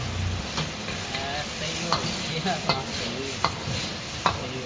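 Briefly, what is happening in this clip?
Sweet and sour pork in sauce sizzling in a steel wok over a gas flame while a metal ladle stirs and tosses it.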